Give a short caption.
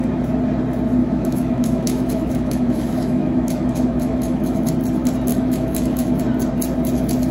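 Long fingernails scratching a dandruff-flaked scalp through thick, dry hair.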